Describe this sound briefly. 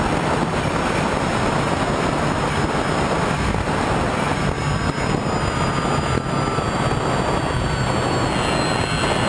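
Wind rushing over an onboard camera on an HK Bixler RC glider in flight, with the whine of its electric motor. The whine slides slowly lower in pitch.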